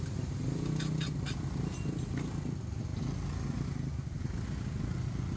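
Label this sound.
wok burner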